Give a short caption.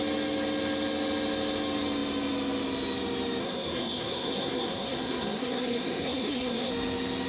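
Electric meat slicer running, its motor whirring steadily while the spinning circular blade slices a slab of smoked bacon; the hum's pitch wavers slightly a few times as the meat is pushed through.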